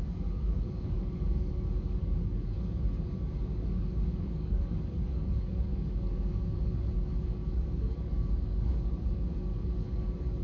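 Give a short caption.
Cabin noise of an Airbus A320neo taxiing: a steady low rumble with an even engine hum from its Pratt & Whitney PW1100G geared turbofans at taxi power.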